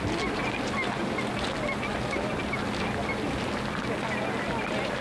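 A flock of geese honking in flight, with short calls coming irregularly and often overlapping.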